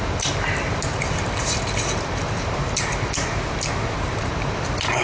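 Close-miked eating sounds: a man chewing and smacking his lips, with a few short wet clicks and a brief slurping breath a little after four and a half seconds in, over a steady low hum.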